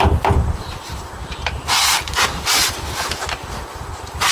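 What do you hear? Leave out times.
Screwdriver blade prising and scraping at a badly worn crankshaft spigot bush.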